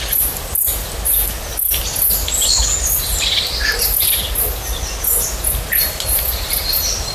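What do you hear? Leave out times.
Several songbirds calling and singing over one another: a scatter of short, high chirps and trills.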